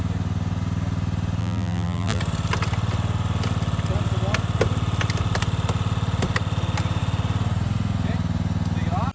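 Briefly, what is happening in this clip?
A small engine running steadily, the power unit for hydraulic rescue tools, with creaks and squeals of car metal as a hydraulic cutter bites through a pillar.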